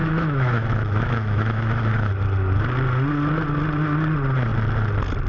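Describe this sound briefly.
Dirt bike engine being ridden hard across a stubble field, its pitch climbing under throttle and dropping away again over and over as the rider accelerates, shifts and backs off.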